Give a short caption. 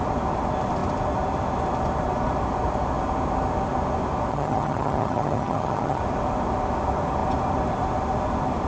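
Steady flight-deck noise inside an Embraer 175 in descent toward landing: an even rush of air with a constant hum running under it.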